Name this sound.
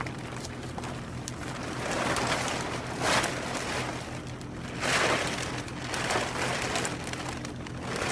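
plastic sheet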